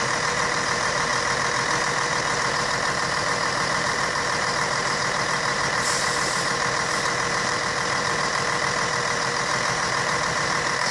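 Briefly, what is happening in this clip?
Scania K113 coach's rear-mounted six-cylinder diesel running steadily at idle with its engine hatch open.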